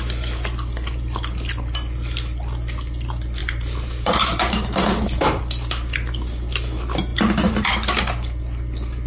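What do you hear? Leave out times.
Cutlery and dishes clinking at a meal table: scattered light clicks.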